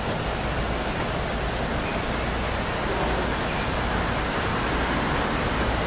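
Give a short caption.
Steady outdoor background hiss with faint, short, high-pitched bird chirps scattered through it and an occasional light click.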